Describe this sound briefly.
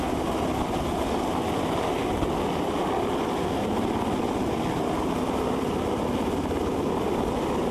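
Military helicopter hovering low overhead: steady rotor noise with the downwash blowing across the microphone.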